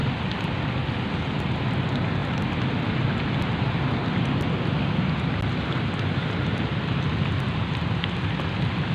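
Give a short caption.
Steady, even rushing noise of outdoor background.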